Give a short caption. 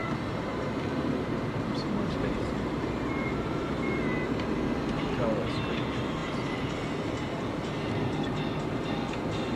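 Road and engine noise heard inside a moving car's cabin: a steady rumble and hiss.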